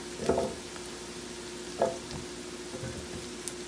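Chopped onion frying in hot oil in a wok: a steady soft sizzle as the onion turns light pink. A faint steady hum runs underneath, and two short knocks come about half a second and two seconds in.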